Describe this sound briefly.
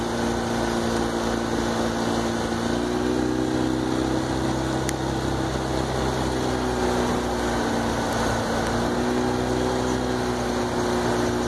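Outboard motor of an aluminium launch boat running under way.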